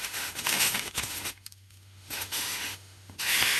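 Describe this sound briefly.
Polystyrene foam packing blocks being pulled apart and shifted against each other and the cardboard box: scratchy scraping and rustling with small clicks.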